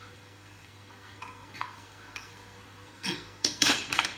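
Light clicks and knocks of kitchen things being handled on a counter: a few faint ticks, then a quick run of louder clacks about three seconds in.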